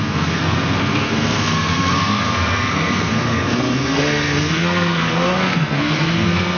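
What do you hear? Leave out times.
Several compact car engines running hard in a dirt-track race, their pitch rising and falling over and over as the cars accelerate and slow through the turns.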